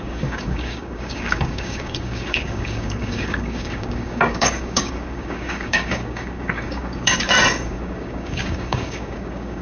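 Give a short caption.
Scattered light knocks and clinks of a wooden spoon and kitchen utensils against a pan on the stove.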